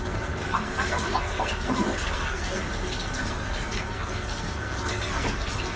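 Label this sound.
water tap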